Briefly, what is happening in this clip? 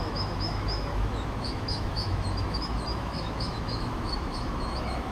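Mallard ducklings peeping.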